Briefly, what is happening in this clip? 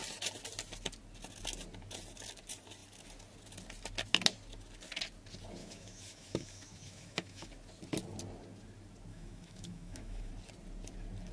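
Scissors snipping paper and cardboard being handled on a tabletop: an irregular run of sharp snips, taps and rustles.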